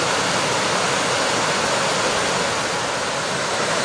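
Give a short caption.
Waterfall cascading down a rock face into a rocky stream.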